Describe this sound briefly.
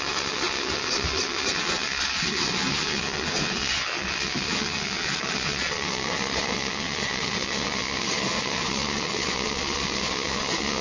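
Water running from a bathroom sink tap into the basin.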